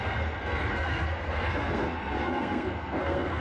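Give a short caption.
Japanese railway level crossing's warning bell ringing a steady, evenly repeating tone.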